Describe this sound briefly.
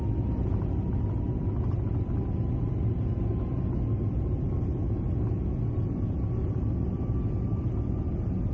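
Airbus A350-900's Rolls-Royce Trent XWB engines and runway rumble heard from inside the cabin during the take-off roll, a loud, steady, heavy roar.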